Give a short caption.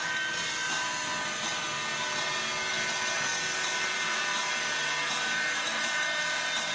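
Radio-controlled model helicopter in flight, its small high-revving engine and rotors making a steady high-pitched whine that wavers a little in pitch.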